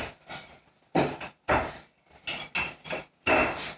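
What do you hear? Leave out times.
Wooden rolling pin knocking and rolling against a floured board as dough is rolled out flat, about a dozen irregular knocks.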